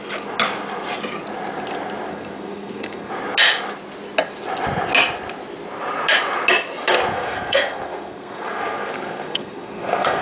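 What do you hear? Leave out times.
Metal serving spoon clinking and scraping against a slow cooker's crock while stirring and lifting chicken legs in thick soup.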